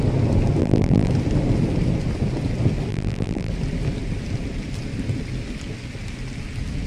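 A loud, steady rumbling noise with a fainter hiss over it and no distinct events, easing slightly in the second half.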